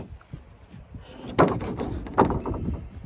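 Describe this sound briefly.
Hammer driving nails into wood: a run of five strikes, a short pause.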